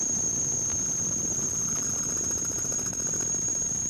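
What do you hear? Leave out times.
Lathe running with a brass clock barrel spinning in the chuck.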